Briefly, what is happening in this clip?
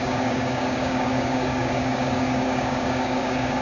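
Steady electric fan or motor hum: a constant low drone with an even hiss, unchanging throughout.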